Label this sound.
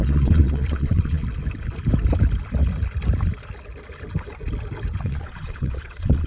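dog drinking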